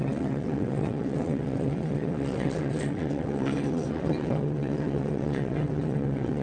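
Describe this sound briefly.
Helsinki tram running along snowy street rails, heard from inside the car. A steady low rumble of wheels and running gear, with scattered clicks and a few brief high-pitched squeaks.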